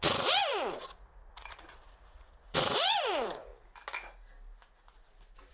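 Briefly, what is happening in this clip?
Handheld pneumatic tool running in about a dozen short bursts, each speeding up and winding down, as it spins out the valve-cover screws of a DW12 2.2 HDi diesel engine.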